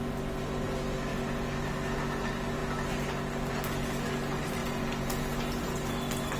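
Koi (climbing perch) frying in hot mustard oil in a frying pan: a low, steady sizzle with a few faint pops, over a steady low hum.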